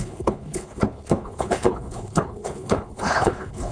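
Hand-lever HydraForce water pump being worked hard and fast, its lever and valves clicking and knocking about four times a second. It is pressurising a water-filled two-stroke expansion chamber to force out the dents.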